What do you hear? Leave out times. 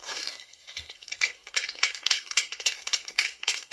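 A bagged vinyl figure rattling and clinking against the inside of an opened metal Funko Soda can as it is shaken out, with plastic crinkling.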